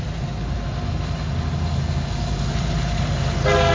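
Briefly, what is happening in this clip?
Union Pacific freight train's diesel locomotives approaching and passing close, the lead unit sounding its multi-chime air horn.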